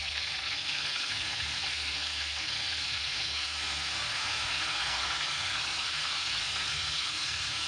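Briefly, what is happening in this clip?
Tofu frying in hot oil in a wok, a loud steady sizzle.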